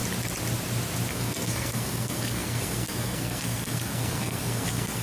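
A tabby cat chewing and biting a slice of raw zucchini: faint, irregular crunchy clicks, over a low steady hum.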